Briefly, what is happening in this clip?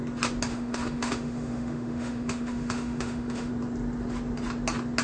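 A lemon being zested on a handheld zester: quick, short scraping strokes in small runs.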